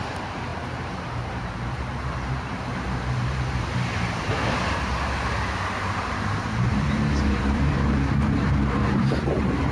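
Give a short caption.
City street traffic: motor vehicle engines running.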